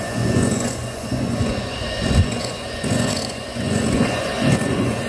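Philips electric hand mixer running steadily, its motor giving a steady whine while the twin beaters churn through thick cake batter in a glass bowl with an uneven, pulsing sound.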